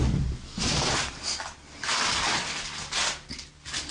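Rustling and shuffling movement noises, several short swells about a second apart, over a faint steady low hum.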